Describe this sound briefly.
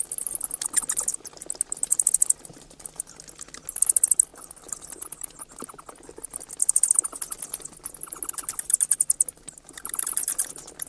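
Bats chattering.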